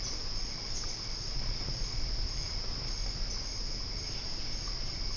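Steady chorus of night insects, a continuous high trill with no breaks, over a low rumble.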